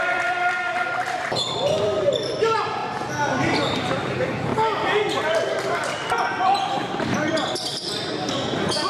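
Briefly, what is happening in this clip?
Basketball bouncing on a hardwood gym court during play, with players' voices calling out, all echoing in a large gym hall.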